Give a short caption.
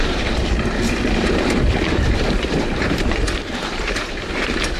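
Mountain bike riding on a dirt singletrack.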